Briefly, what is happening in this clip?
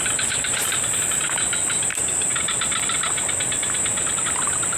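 Insects calling in a steady high-pitched drone.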